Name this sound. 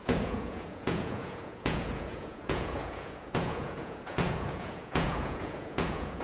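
punching bag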